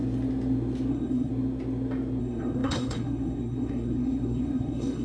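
Limes being squeezed in a plastic hand squeezer over a stainless steel bowl: a few faint clicks and one sharper click about three seconds in, over a steady low hum.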